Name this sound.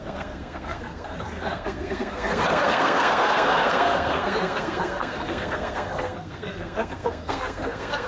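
audience laughter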